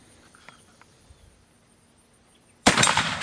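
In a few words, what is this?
rifle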